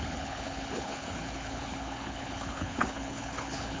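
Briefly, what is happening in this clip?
Jeep Cherokee Trailhawk's engine revving in uneven surges as it climbs a rocky obstacle, with scattered knocks.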